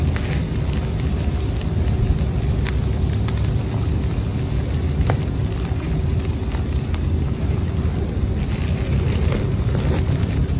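Steady low rumble, like wind on the microphone, with a faint crackling rustle and a few small clicks.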